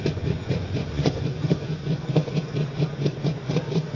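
Super stock pulling tractor's diesel engine idling with a steady, rhythmic beat.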